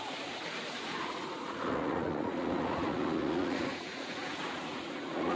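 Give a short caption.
Gentle surf and wind on the microphone.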